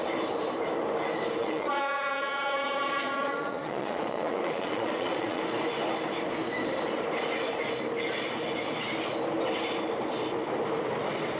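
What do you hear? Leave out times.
Metre-gauge diesel-hauled train running, heard from an open coach door: a steady drone of wheels and rail noise.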